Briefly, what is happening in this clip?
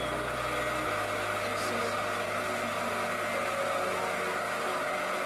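Electric fan turbine of a model LUF-style water-mist cannon running steadily, blowing water spray.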